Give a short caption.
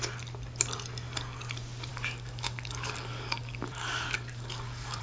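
Close-miked chewing of chewy ramie-leaf rice cake (mosi-tteok).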